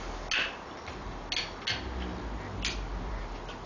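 A few sharp metallic clinks, about a second apart, as a wrench is worked on the lug nuts holding a hub puller to a brake drum hub, snugging them down evenly.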